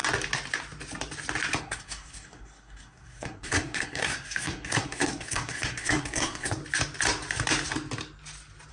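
A deck of tarot cards being shuffled by hand: rapid card clicks that pause for about a second around two and a half seconds in, then run on again and stop shortly before the end.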